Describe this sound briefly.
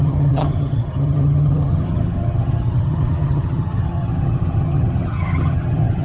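CAT 938G wheel loader's diesel engine running under load while pushing snow.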